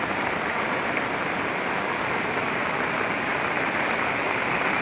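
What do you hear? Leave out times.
Heavy monsoon rain pouring steadily: a dense, even hiss that holds without a break.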